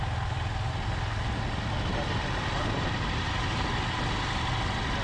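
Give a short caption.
Motorcycle engine running steadily while riding, with a strong, even low rumble of road and wind noise.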